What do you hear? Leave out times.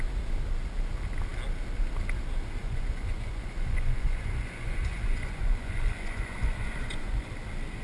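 Low, uneven rumble of wind buffeting the microphone, with faint outdoor ambience.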